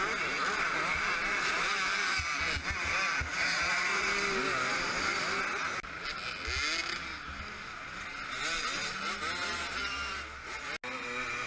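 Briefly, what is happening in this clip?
Many dirt bike engines revving together in a tight pack, their pitches rising and falling over one another, heard from a rider's own bike.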